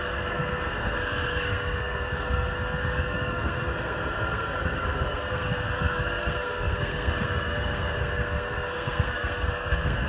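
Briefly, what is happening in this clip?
Valtra N111 tractor engine and its Spearhead hedge trimmer's flail head running steadily while cutting a hedge, with a few steady tones over a low rumble. Some wind on the microphone.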